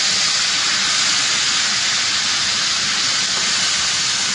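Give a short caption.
Raw mutton pieces sizzling in hot oil with fried onion and ginger-garlic paste in the base of a pressure cooker: a steady hiss that jumps up as the meat goes in and holds evenly.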